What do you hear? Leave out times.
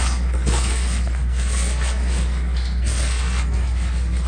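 Hands rubbing and squeezing crumbly flour-and-oil mix in a plastic bowl.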